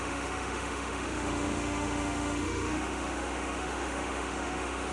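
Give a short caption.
Small gas engine of a homemade hydraulic log splitter running steadily, its note shifting as it takes load with each stroke of the ram.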